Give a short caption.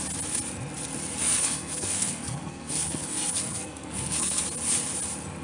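Thin plastic bags rustling and crinkling in irregular handfuls as they are opened and rummaged through, over a steady low hum.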